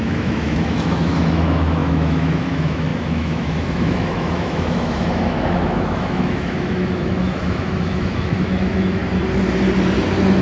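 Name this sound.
road traffic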